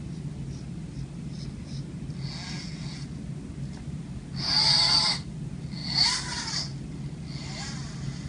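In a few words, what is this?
robot motors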